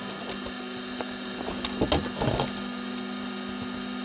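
Phone being handled: a few faint clicks, then a sharp click about two seconds in followed by a brief rustle, over a steady low hum.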